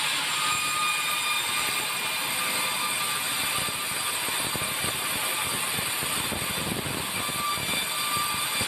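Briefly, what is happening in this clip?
Large vertical band sawmill running, its blade cutting white meranti timber into thick boards: a steady, continuous sawing noise with no pauses.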